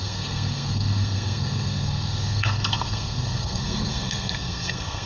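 A few small, sharp clicks of lawn mower carburetor parts (float, needle and bowl) being handled and fitted back together, the first the loudest, over a steady low hum.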